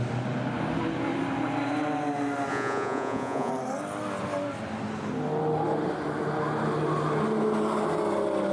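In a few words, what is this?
race car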